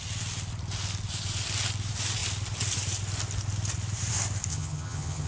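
Rustling and crunching of brush and dry leaves, coming and going, over a steady low hum.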